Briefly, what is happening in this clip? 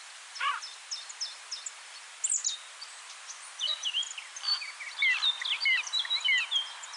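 Birds chirping and calling: many short, quick high chirps and trills.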